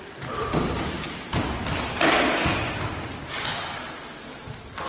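Dull thuds and scuffs from two barefoot kenpo karate fighters sparring on foam mats, several of them over the first three seconds.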